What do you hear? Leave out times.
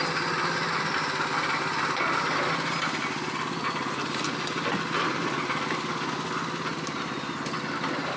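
Outdoor worksite background: indistinct distant voices talking over a steady low hum, with a few faint clicks.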